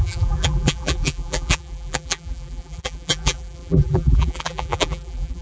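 Metal crank handle of an antique Turkish coffee grinder clicking against the square drive shaft as it is worked off: a string of sharp clicks in uneven clusters, with one duller knock about three and a half seconds in.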